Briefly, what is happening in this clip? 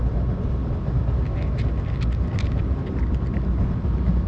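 A cat crunching dry kibble: small scattered clicks over a steady low outdoor rumble.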